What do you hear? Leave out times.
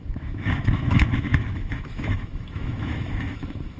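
Stand-up paddleboard paddle strokes through the water, with splashing and water lapping around the board.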